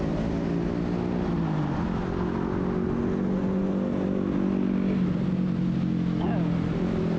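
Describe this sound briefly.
Motorcycle engine running at road speed, heard from the rider's seat with wind rumble on the microphone.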